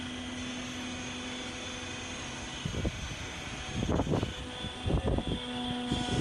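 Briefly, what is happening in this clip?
Hydraulic pump unit running with a steady hum while it pressurises a freshly serviced lifeboat hydraulic cylinder on a workshop bench test.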